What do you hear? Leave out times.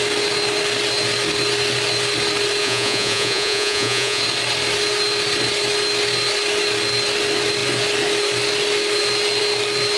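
Electric hand mixer running steadily, its beaters whisking egg yolks and sugar in a plastic bowl until the mixture turns pale.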